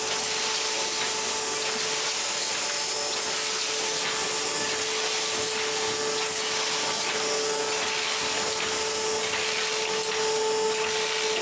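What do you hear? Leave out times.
Bobst SP 1080 E flatbed die-cutter running in production, feeding and cutting sheets: a steady mechanical hum with a regular clatter from each machine cycle.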